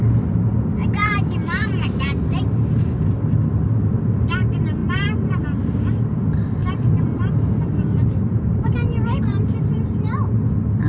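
Steady low rumble of road and engine noise inside a moving car's cabin. A few short, high-pitched vocal sounds come over it.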